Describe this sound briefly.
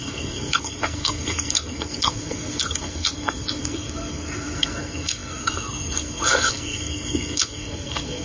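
Close-up mouth sounds of eating mixed instant noodles.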